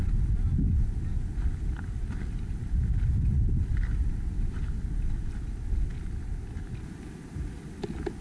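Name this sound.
wind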